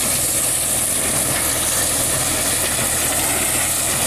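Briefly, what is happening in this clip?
A tractor engine runs steadily, driving a corn thresher through its power take-off, with a steady low hum under a dense rushing noise as ears of corn are fed into the threshing drum.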